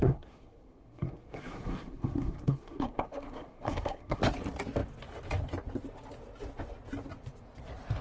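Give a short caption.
Cardboard packaging being handled: scissors slitting packing tape, the box flaps opening, and cardboard and packing being moved about with scattered knocks, rustles and scrapes.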